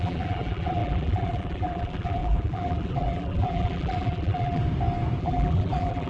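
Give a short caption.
Japanese level-crossing warning bell ringing steadily, its 'kan-kan' ding repeating evenly, over the continuous rumble of a long freight train of container wagons passing.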